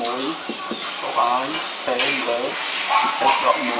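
Marker scratching across a board in short strokes while an equation is written, the sharpest stroke about halfway through, over faint background voices.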